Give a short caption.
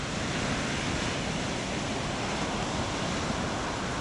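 Surf breaking and washing up a sandy beach, with wind rumbling on the microphone.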